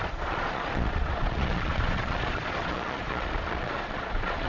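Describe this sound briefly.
Wind buffeting the microphone of a moving skier, over the hiss and scrape of skis running on packed, tracked snow.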